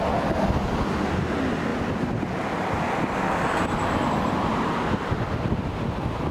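Wind blowing across the microphone: a steady rush with irregular low buffeting, swelling slightly around the middle.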